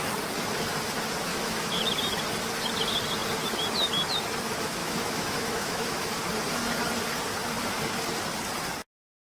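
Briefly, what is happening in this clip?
Waterfall rushing steadily.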